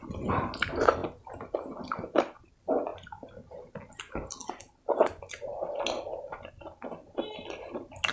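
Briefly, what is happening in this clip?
Close-miked eating of spicy chicken curry with rice by hand: wet chewing and squishing, with many short, sharp mouth clicks and smacks as meat is bitten and chewed.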